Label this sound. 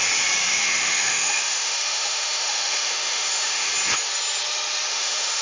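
angle grinder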